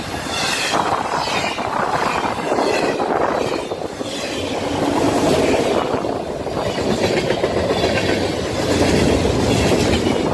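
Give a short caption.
Freight train passing close by at about 50–60 mph: a steady rush from the cars, with the wheels clicking over the rail joints.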